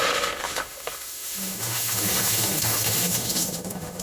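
Soaked mung beans and their soaking water poured from a plastic container onto a woven bamboo basket, the water splashing and draining through the weave. After about a second and a half it settles into a steady run of water.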